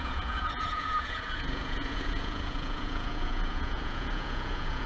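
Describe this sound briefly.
Sodi SR4 four-stroke rental go-kart engine running hard at racing speed, loud and continuous under a heavy low rumble.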